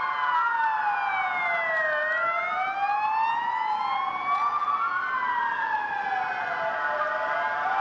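Two fire-engine sirens wailing out of step with each other. Each glides slowly up and down in pitch, making a full rise and fall about every five seconds.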